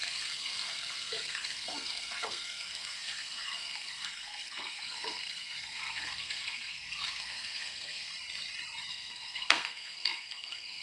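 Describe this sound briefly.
Hamburger patties sizzling in a frying skillet, a steady hiss, with a few sharp clicks or knocks.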